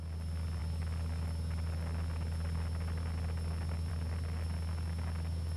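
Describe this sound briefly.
Cessna 152's four-cylinder Lycoming O-235 engine running as a steady low drone inside the cockpit as the takeoff begins.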